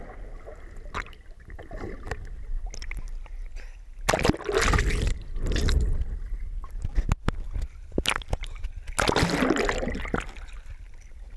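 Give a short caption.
A cliff jumper plunging into a lake, heard through a handheld GoPro.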